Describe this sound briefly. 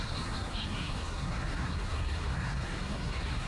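Outdoor bird ambience.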